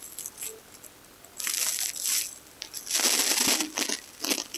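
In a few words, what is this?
breathing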